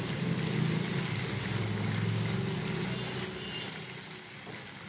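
Potato and pointed-gourd curry bubbling and sizzling in a frying pan on a gas burner, with a steady low hum beneath. The sound eases a little about three and a half seconds in.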